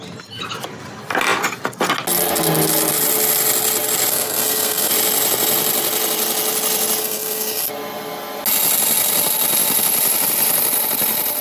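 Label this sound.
band saw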